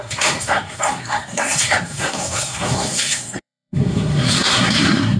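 Siberian husky puppies barking in many short yaps. The sound cuts out for a moment about three seconds in.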